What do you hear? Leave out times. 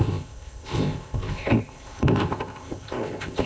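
Scattered knocks and clicks.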